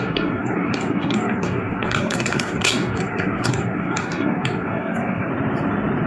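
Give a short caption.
Plastic packaging crinkling and light clicks as a phone charger and its coiled cable are handled and unwrapped.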